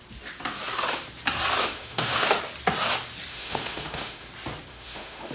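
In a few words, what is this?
rubbing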